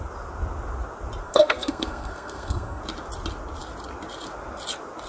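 Someone drinking from a stainless steel flask: a gulp about one and a half seconds in, then a run of faint small clicks as the flask is lowered and handled.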